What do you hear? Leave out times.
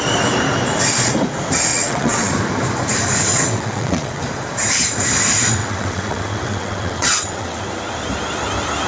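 Electric multiple-unit trains passing a platform on curved track.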